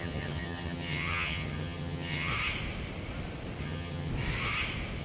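A bird calling faintly three times, each call about half a second long and a second or two apart, over quiet swamp background.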